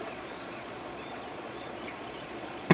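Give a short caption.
River water rushing steadily, a constant even noise.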